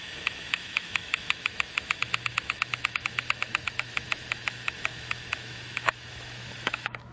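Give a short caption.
Motorized toy train running.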